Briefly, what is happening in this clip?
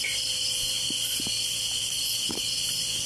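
Steady, high-pitched chirring of night insects, with a few scattered light clicks and knocks.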